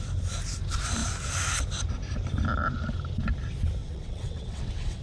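A cat's fur brushing and rubbing against the camera: a rustling scrape for a couple of seconds, then a few soft knocks, over a low steady rumble.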